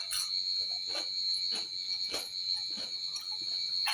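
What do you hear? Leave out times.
A spoon clicking and scraping in a steel bowl of sambar amid scattered small eating clicks, over a steady high-pitched tone.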